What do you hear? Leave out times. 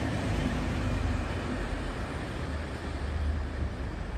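DB Class 612 diesel railcar running past at close range, its diesel engines giving a steady low rumble with a pitched engine note.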